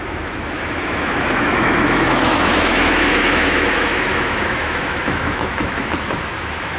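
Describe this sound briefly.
Cars driving over the level crossing one after another, each one's tyre and engine noise swelling as it nears and fading as it goes.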